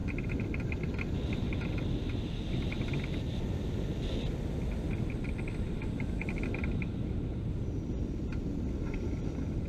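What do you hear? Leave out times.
Ultralight aircraft engine and propeller running steadily under a heavy rush of wind across the open seats during a steep banked turn.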